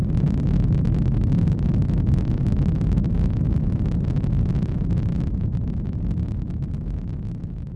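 Rocket engines at liftoff: a loud, low rumble with crackling on top, holding steady and then slowly dying away near the end.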